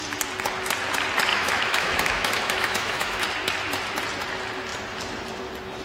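A small crowd applauding in an ice rink, with individual hand claps standing out. The clapping builds for about two seconds, then thins and fades.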